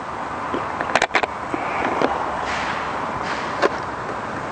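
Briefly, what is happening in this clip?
A few short clicks and knocks as the canopy is unclipped and lifted off a fixed-wing drone's fuselage, over a steady outdoor background hiss.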